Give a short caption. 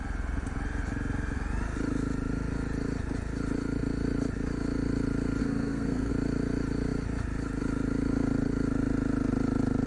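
Honda CRF250L's single-cylinder engine running steadily while the motorcycle is ridden, its note swelling and easing with the throttle, with a few brief knocks.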